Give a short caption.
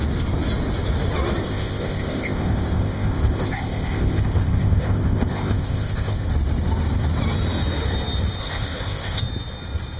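Double-stack intermodal freight train's well cars rolling past.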